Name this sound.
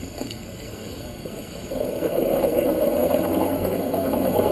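forge blower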